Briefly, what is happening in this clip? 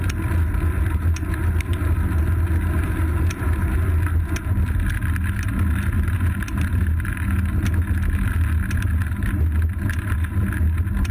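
Steady loud low rumble of wind buffeting and road vibration from a bicycle rolling on asphalt, picked up by a camera mounted on the bike's seat post, with scattered small clicks and knocks from bumps in the road.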